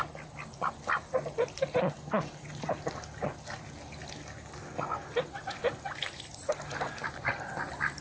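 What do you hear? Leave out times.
A flock of young Pekin ducks and Danish geese calling as they swim, a quick stream of short quacks and honks.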